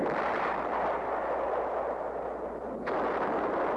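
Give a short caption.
Battle soundtrack of explosions.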